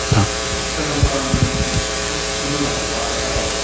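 Steady electrical hum of the room's sound system. Faint, distant speech from someone talking away from the microphone comes through in the first couple of seconds.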